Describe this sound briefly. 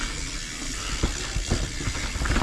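Commencal full-suspension mountain bike riding down dirt forest singletrack: tyres rolling over dirt and roots and the bike rattling over bumps, under a heavy low rumble.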